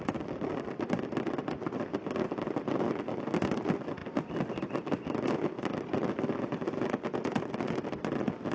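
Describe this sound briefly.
Fireworks display at full intensity: many aerial shells bursting together in a dense, continuous barrage of bangs and crackling.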